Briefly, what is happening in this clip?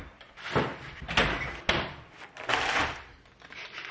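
Kitchen handling sounds.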